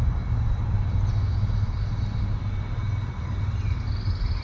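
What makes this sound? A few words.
rumble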